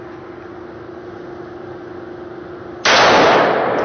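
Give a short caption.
IWI Masada 9mm pistol firing single shots of 115-grain full metal jacket ammunition at a slow pace.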